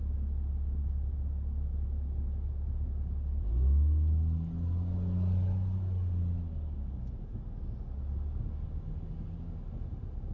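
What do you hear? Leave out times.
A car driving, with steady low road and engine rumble.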